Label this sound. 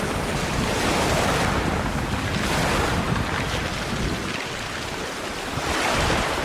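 waves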